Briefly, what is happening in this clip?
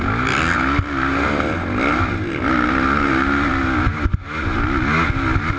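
Single-cylinder four-stroke sport ATV engine heard from on board, run hard over rough dirt.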